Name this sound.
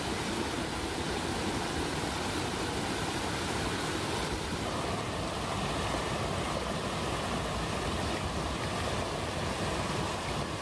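waterfall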